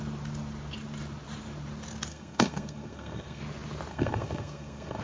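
Scissors cutting through a thin cardboard trading card: a few faint, sharp snips, the clearest about two and a half seconds in, over a low steady hum.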